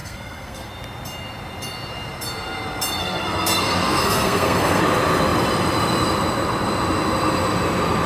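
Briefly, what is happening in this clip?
Denver RTD light rail train passing close by.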